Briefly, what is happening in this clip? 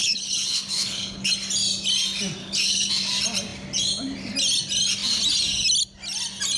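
Rainbow lorikeets screeching: harsh, high-pitched squawks in quick bursts, one after another with short gaps between them.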